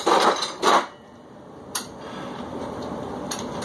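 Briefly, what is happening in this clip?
Metal dumbbells clanking and clinking as they are set down and handled.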